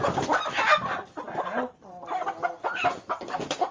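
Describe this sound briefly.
Hybrid chickens squawking and clucking loudly while being caught by hand.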